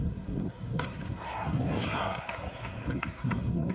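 A single sharp crack as the pitched baseball arrives at home plate, followed by shouting voices.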